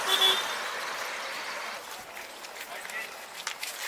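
A vehicle horn toots briefly about half a second in, over street noise and voices. The sound grows quieter after a couple of seconds, and a few scattered footsteps can be heard near the end.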